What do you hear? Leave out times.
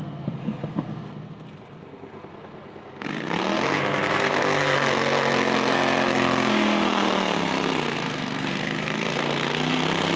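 Garden pulling tractor's engine under full throttle on a pull.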